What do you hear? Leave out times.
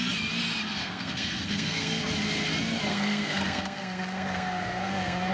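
Suzuki Swift rally car's engine working hard on a gravel stage, growing louder as it approaches, with the revs rising and falling through throttle changes and gear shifts.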